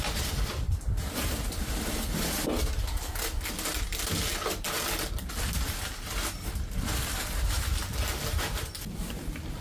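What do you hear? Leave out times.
Household handling noises: a plastic bag rustling and small items clattering into a wooden cabinet drawer.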